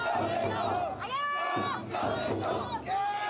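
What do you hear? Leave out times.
A team of bearers of the Kokkodesho taiko float shouting calls together as they heave the float up. The calls come as a string of long, loud cries.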